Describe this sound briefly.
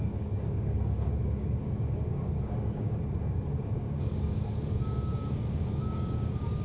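Cummins ISL9 diesel engine of a NABI 40-SFW bus, heard on board, running steadily as a low hum.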